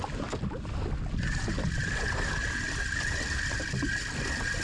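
Fishing reel being cranked at a steady pace on a lure retrieve: a steady high whine that starts about one and a half seconds in, over wind and water noise. It is on the spare rod that needs work, whose reel doesn't sound very healthy.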